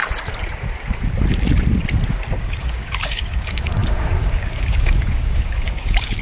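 Kayak paddling: water splashing and trickling off the paddle blades in scattered short bursts, over a low rumble of wind on the microphone.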